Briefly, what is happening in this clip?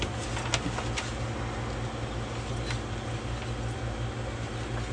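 A steady low mechanical hum with scattered clicks and knocks.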